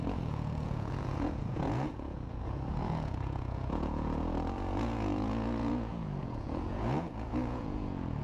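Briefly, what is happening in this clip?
Motocross bike engines revving hard as they ride the track, their pitch repeatedly climbing and dropping with throttle and gear changes.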